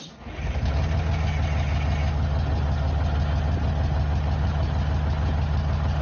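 Detroit Diesel 6V92 turbo two-stroke V6 bus engine firing up about a third of half a second in and settling into a steady idle. It catches and runs properly now that its lost fuel prime has been restored by pushing diesel into the secondary fuel filter from a pump sprayer.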